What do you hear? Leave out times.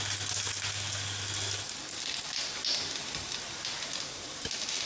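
Butter sizzling in a hot nonstick frying pan, with a steady low hum.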